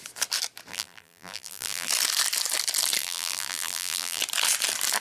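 Metallic foil wrapper of a 2016-17 Panini Prestige basketball card pack crinkling as it is opened by hand: a few light crackles at first, then continuous loud crinkling from about two seconds in.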